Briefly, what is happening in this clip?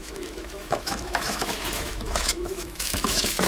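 Cardboard box and styrofoam packing insert being handled and pulled apart by hand, with plastic wrapping rustling: irregular scrapes, rustles and knocks.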